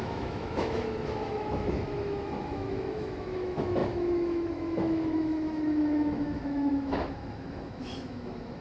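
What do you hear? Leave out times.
Meitetsu electric train heard from inside the car as it slows: a motor whine falls steadily in pitch while the wheels click over rail joints.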